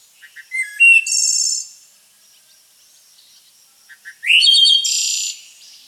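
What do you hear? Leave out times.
Songbird singing.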